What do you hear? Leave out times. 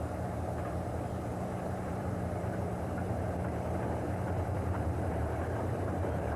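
Diesel freight locomotives approaching, their engine drone growing steadily louder.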